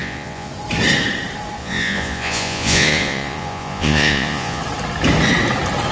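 Dogs eating dry food from plastic bowls: a thud or crunch roughly once a second.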